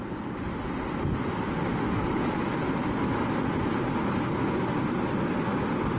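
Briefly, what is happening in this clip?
Steady rushing of creek water over rocky cascades, with wind buffeting the microphone in uneven low rumbles.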